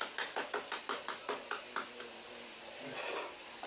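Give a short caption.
Steady, high-pitched buzzing chorus of insects.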